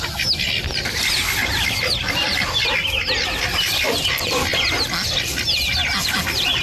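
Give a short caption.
Chicks peeping rapidly and almost without pause, high-pitched, with occasional calls from the ducks.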